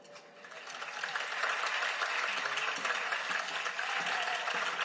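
A large crowd applauding, building from quiet to full over the first two seconds, then holding steady.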